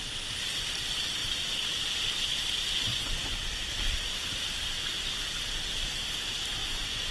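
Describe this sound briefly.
Waterfall water rushing steadily over rock.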